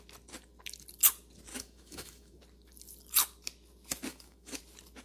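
Irregular sharp crunches, two or three a second, the loudest about a second in and just past three seconds in, over a steady low hum.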